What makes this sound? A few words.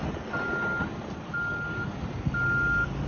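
reversing alarm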